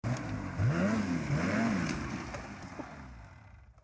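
Snowmobile engine revving up and down twice, then fading away as the sled moves off across grass.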